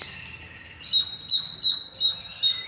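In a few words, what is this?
bird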